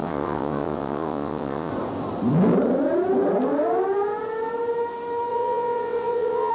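A siren winding up from a low note to a steady high pitch about two and a half seconds in. It holds that note for several seconds and stops near the end, over a steady rushing background noise.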